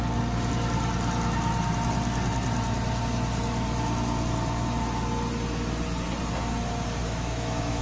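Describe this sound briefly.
Darbert DB400X1500 hydraulic surface grinder running under power: a steady machine hum with a strong low drone and several steady higher tones.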